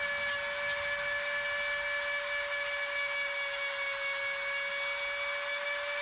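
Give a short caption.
High-speed rotary tool with a pink grinding stone grinding a moulded bump off a PVC pipe fitting, its motor giving a steady high-pitched whine throughout.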